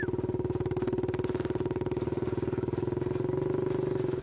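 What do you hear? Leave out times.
Small engine of a handmade mini tractor running steadily as it pulls a loaded trailer along a dirt track.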